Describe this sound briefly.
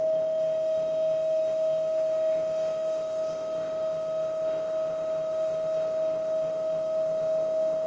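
Drive motors of a homemade GoTo conversion on a 12-inch SkyWatcher Dobsonian telescope slewing the tube at constant speed.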